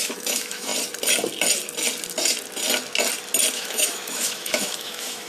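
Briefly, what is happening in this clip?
Split dals and dried red chillies frying in hot oil in a clay pot.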